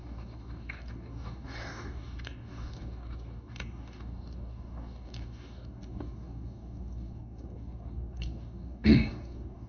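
A man chewing a mouthful of cheesy macaroni, with faint scattered mouth clicks. One short, loud vocal sound from the throat comes about nine seconds in.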